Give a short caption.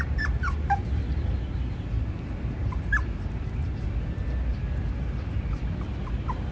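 Puppy whimpering in short, high squeaks.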